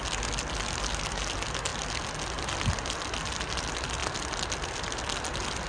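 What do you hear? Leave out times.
Steady rain falling by a river.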